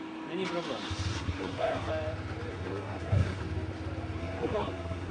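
A motorcycle engine idling, coming in about a second in and running steadily, with voices talking nearby.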